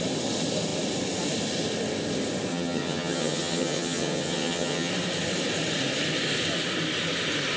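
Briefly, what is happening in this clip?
Turbine engine and main rotor of a large radio-controlled Mil Mi-24 scale model helicopter (2.3 m rotor) running at power as it lifts off.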